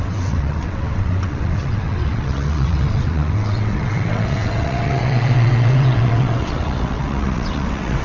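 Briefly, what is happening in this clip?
Road traffic: cars running past on the street, with a steady engine rumble throughout.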